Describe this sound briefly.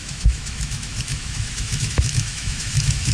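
N-gauge model train, the KATO E257 series 2000 set, running along the track close by.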